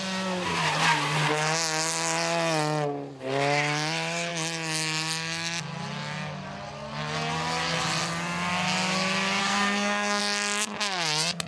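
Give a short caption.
Suzuki Swift rally car's four-cylinder engine driven hard, its revs climbing and dropping again and again through gear changes and corners, with tyres squealing at times.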